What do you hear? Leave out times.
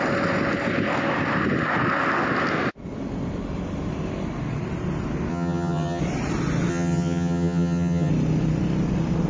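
Pakistani buses driving past on a road, their engines running amid tyre and road noise that rises and falls as each goes by, with a vehicle horn sounding at times.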